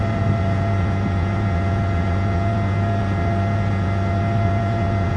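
Steady, unchanging hum with several fixed whining tones over a hiss-like noise bed.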